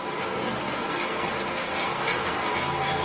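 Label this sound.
stand mixer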